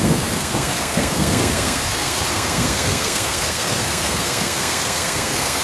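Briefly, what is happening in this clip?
Heavy rain pouring onto a concrete courtyard: a steady, dense hiss.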